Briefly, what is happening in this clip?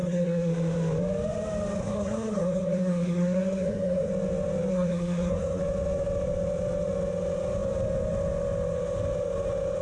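RC car's motor running hard at speed.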